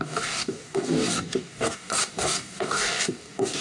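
Metal spoon stirring pancake batter in a steel pot, scraping and clinking against the pot's sides and bottom in quick, irregular strokes, with a sharper knock about three and a half seconds in.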